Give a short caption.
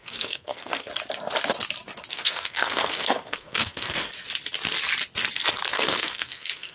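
Plastic wrapping being torn off a DVD case and crumpled.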